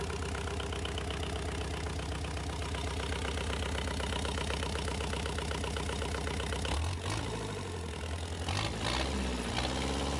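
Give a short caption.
Kubota 1732 cc four-cylinder diesel engine running steadily at idle, not long after a cold start.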